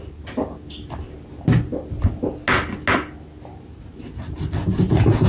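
Kitchen knife knocking on a wooden cutting board as beef is cut into small cubes: a few short, sharp knocks, the loudest a pair about two and a half seconds in.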